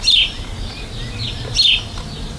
Soundscapes > Urban
Subject : Ambience in Gergueil. Date YMD : 2025 04 27 15h40 Location : Gergueil France. Hardware : Zoom H5 stock XY capsule. Weather : Processing : Trimmed and Normalized in Audacity.